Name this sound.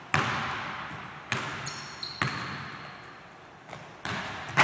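basketball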